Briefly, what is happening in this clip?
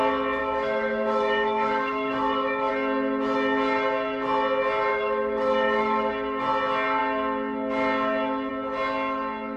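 Church bells ringing, heard from inside the church.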